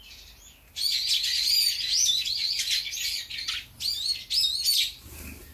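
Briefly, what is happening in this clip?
Several small songbirds chirping and twittering in bursts.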